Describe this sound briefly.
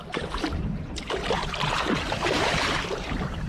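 Sea water splashing and sloshing irregularly against the side of a small boat, in short uneven splashes.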